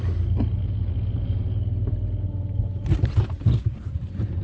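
A boat's motor running steadily with a low hum. About two and a half seconds in, short knocks and clattering start as the landed salmon and the landing net are handled on the deck.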